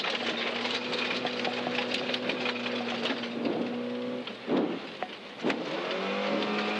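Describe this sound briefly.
Volvo 940 rally car's engine heard from inside the cabin under hard acceleration on a gravel stage. Its pitch climbs and drops repeatedly with gear changes and corners. Loose gravel crackles and clatters against the tyres and underbody throughout.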